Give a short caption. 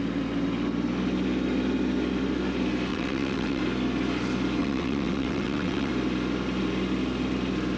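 Kubota B2601 compact tractor's three-cylinder diesel engine running steadily as the tractor drives along.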